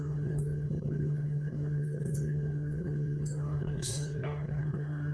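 A steel spoon scraping and clinking against a stainless steel plate while scooping vegetable filling and spreading it on bread, over a steady low hum. The sharpest clink comes about three and a half seconds in.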